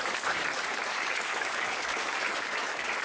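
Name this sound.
applause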